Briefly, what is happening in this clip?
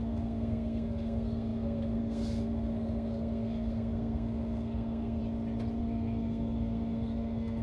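SMRT Kawasaki Heavy Industries C151 metro train running at a steady speed: a low rumble of wheels on rail under a steady hum of several fixed tones from the traction equipment.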